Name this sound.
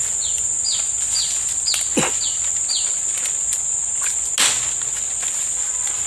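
insects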